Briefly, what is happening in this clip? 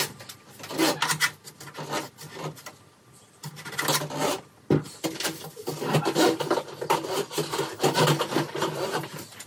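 Irregular clicks, knocks and rattles of plastic and metal parts being handled and fitted on a DeWalt DWE7485 compact table saw during assembly.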